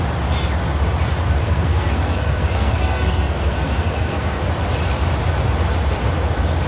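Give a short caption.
Steady low outdoor background rumble, with a few faint, short, high bird chirps scattered through it.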